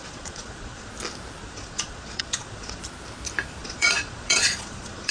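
Chewing a bite of fried vegetable spring roll, with small sharp mouth clicks. About four seconds in, a metal ladle scrapes and clinks against a plate in a few quick strokes, the loudest sounds here.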